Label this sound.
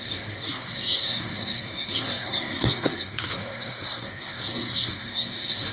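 insect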